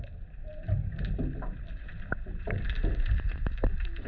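Water heard through a submerged camera's housing: a steady low rumble with many scattered sharp clicks and crackles.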